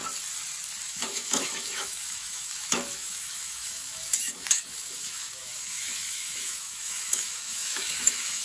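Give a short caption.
Chicken pieces frying with onions and tomatoes in a metal kadai: a steady sizzle, with the spatula scraping and clicking against the pan as they are stirred.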